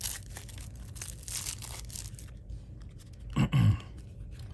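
Plastic wrapping being torn and crinkled off a deck of game cards, with tearing lasting about two seconds. A short vocal sound follows near the end.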